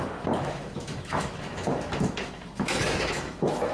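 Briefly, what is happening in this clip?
An apartment door being unlocked and opened: a run of irregular clicks, knocks and rattles.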